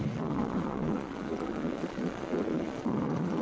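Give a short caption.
Thunderstorm: heavy rain falling, with thunder rolling and swelling several times.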